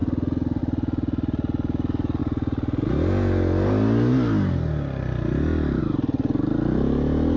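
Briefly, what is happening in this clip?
2018 KTM 350 EXC-F's single-cylinder four-stroke engine running at a steady pitch.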